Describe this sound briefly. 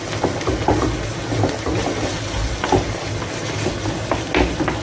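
Wooden spoon stirring minced meat and tomato paste in a frying pan, with irregular scrapes and knocks against the pan over a low sizzle of the frying meat.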